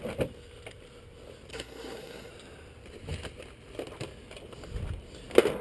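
Handling noise at the metal top of a heat pump's outdoor unit: a tool bag and clipboard are moved about, with irregular rustling and scraping, a few light knocks, and a sharper knock near the end.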